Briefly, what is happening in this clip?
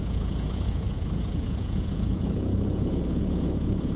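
1946 Piper J-3 Cub's four-cylinder engine and propeller running loudly at low power on the ground, heard from inside the cockpit.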